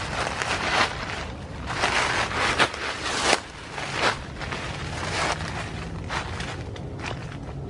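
Footsteps crunching and rustling through dry fallen leaves on a wooded slope, an uneven stride of roughly one step every half second to a second.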